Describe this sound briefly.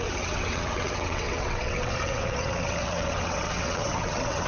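Forklift engine running steadily and loud.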